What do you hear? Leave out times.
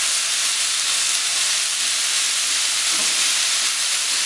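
Sliced pork and green onions sizzling steadily in a frying pan as they are stir-fried, turned over with chopsticks.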